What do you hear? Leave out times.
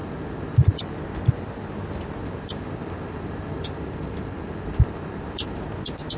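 Typing on a computer keyboard: irregular key clicks in small clusters.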